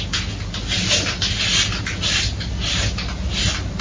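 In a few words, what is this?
razor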